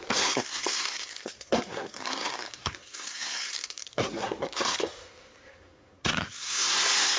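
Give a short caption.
Consumer aerial fireworks going off.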